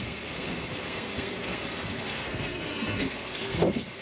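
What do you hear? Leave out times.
Bicycle ridden at speed along a paved path.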